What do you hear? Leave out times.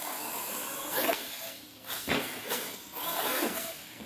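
Electric motors of radio-controlled monster trucks whining, rising and falling in pitch again and again as the trucks accelerate and slow, with a few sharp knocks.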